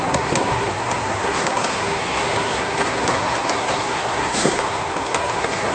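Model train running on a layout: the steady rolling whir of the locomotive's motor and the wheels on the track, with scattered sharp clicks as the wheels pass rail joints and points, one a little louder just before 4.5 s in.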